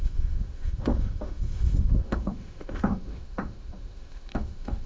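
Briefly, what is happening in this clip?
Irregular clicks and knocks of a hand wrench working a steel hydraulic hose fitting, over a low rumble.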